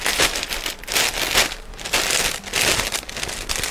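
Clothes being handled and shaken out: a few short bursts of rustling and crinkling, the sharpest near the start.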